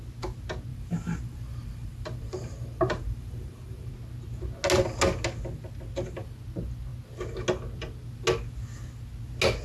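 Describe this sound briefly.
Vinyl record surface noise in a quiet stretch of groove: scattered irregular clicks and pops over a low steady hum.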